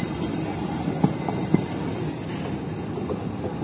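Passenger train coaches rolling past at close range: a steady low rumble of steel wheels on the rails, with a few sharp clacks.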